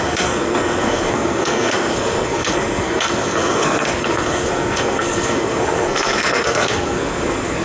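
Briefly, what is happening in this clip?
Spice jars clicking and knocking against one another and the spice rack as they are picked up, turned and set back, in scattered light taps. A quick run of clicks comes late on.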